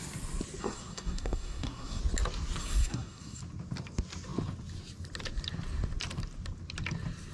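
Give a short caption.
Close handling noise on the microphone: a sleeve and hands rubbing against the camera, with irregular small clicks and scrapes as hands work the line and a spinning reel, over an uneven low rumble.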